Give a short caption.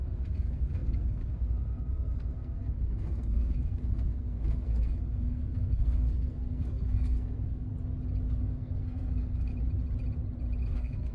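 Scania double-decker coach driving along a highway, heard from inside the front of the upper deck: a steady low rumble of engine drone and road noise.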